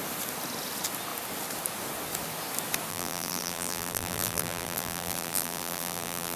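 Wood campfire crackling, with scattered small pops over a steady hiss. Twice, about two and a half seconds in and again near the end, a short high rapid trill sounds.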